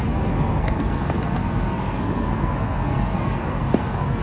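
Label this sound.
traffic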